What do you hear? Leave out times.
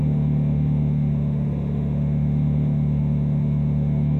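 Mazda Miata race car's four-cylinder engine idling steadily while the car stands still, heard from inside the cabin.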